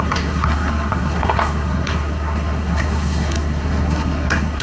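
Light plastic clicks and clacks from a Hot Wheels Stunt n' Go toy car transporter being handled, with one sharper click about one and a half seconds in and two more near the end, over a steady low hum.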